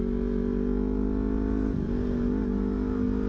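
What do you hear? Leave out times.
Yamaha MT25's 250 cc parallel-twin engine running through an aftermarket Sakura muffler while being ridden.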